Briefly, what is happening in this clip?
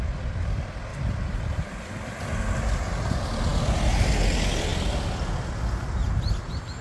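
Street traffic: a steady low rumble.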